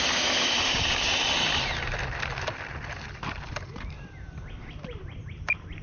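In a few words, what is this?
ducted fan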